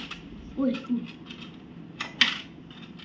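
Plastic tabletop foosball game in play: rods rattling in their holes and sharp plastic clacks as the little players strike the ball, the loudest clack a little under two and a half seconds in.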